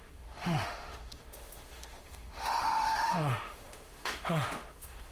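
A man groaning in pain from the burn of a 9-million-Scoville chili-extract lollipop: a short groan about half a second in, a longer, louder strained wail from about two and a half seconds in that drops in pitch at its end, and another short groan about four and a half seconds in.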